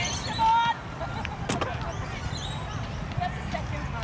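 Players' shouted calls on a football pitch, then a single sharp thud of a football being kicked a little under two seconds in.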